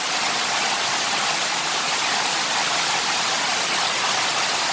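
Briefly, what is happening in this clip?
Fast-flowing stream rushing and splashing over rocks inside a stone-lined tunnel, a steady, loud rush of whitewater.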